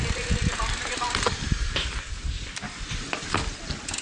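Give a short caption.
Mountain bike riding down a rough dirt trail.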